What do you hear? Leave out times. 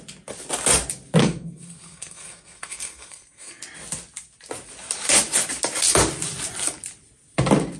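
Utility knife cutting packing tape on a cardboard box, with cardboard scraping and rustling and a few sharp knocks as the flaps are handled.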